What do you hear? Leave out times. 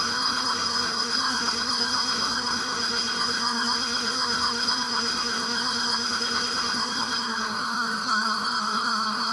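Twin motors and propellers of an RC airplane in flight, picked up close by its onboard camera: a loud, steady whine.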